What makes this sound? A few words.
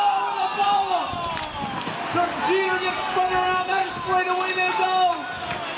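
RC car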